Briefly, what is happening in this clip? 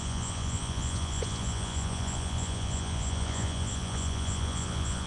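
Crickets chirping faintly: one steady high trill and a higher chirp pulsing at an even rhythm, over a low rumble.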